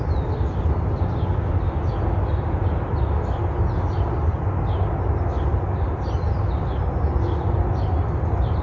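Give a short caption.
Many small birds chirping continually, faint and overlapping, over a steady low rumble.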